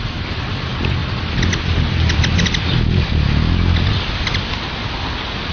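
Hummingbird chirping in short, quick chip notes: a few singles, a rapid cluster of about five some two and a half seconds in, and a couple more about four and a half seconds in. Steady rain hiss underneath.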